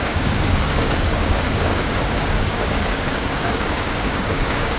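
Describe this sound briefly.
Steady rain falling through a thunderstorm, with low rolling thunder.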